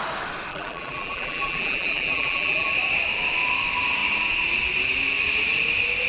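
Odakyu 1000-series electric train pulling away, its inverter and traction motors whining with a tone that rises steadily in pitch as it gathers speed, over a steady high-pitched whine.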